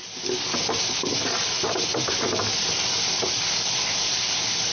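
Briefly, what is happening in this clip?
Steady hiss of water running and draining from a dismantled stopcock, left open because the water supply cannot be shut off.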